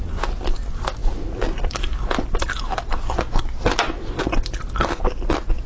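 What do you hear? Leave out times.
Hard passion fruit ice being bitten and chewed close up: many sharp, irregular crunches and cracks of ice breaking between the teeth.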